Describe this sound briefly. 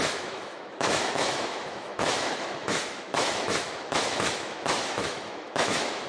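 Fireworks display going off.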